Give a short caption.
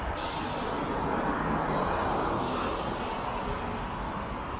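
City street traffic.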